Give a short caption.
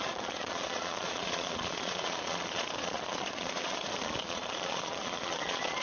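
Bonfire burning aboard a boat: a steady, dense crackling and popping.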